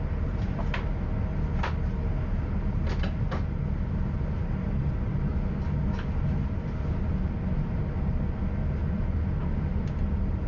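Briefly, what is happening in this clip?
Stadler RABe 515 'Mutz' electric multiple unit running through a rail yard, heard inside the driver's cab: a steady low rumble of wheels on the track, with scattered sharp clicks and knocks as the wheels pass over points and rail joints.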